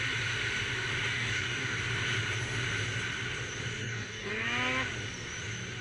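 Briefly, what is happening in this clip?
Two-stroke Ski-Doo snowmobile engines at wide-open throttle.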